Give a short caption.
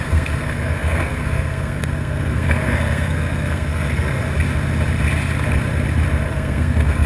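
Harley-Davidson FXRDI's V-twin engine running steadily on the move, mixed with wind rush on the microphone.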